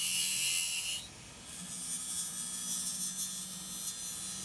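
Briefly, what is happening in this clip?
A turning gouge cutting a spinning ebony blank on a wood lathe: a loud, steady hiss of the cut over the low hum of the lathe.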